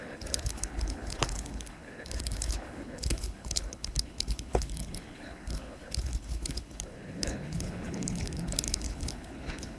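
Computer keyboard typing, sped up: a rapid, fairly faint run of key clicks.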